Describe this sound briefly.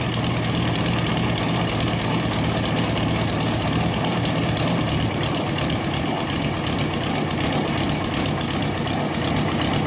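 Rolls-Royce Merlin 1650 cubic inch V-12 aircraft engine in an unlimited hydroplane running steadily at idle on its first firing on the trailer.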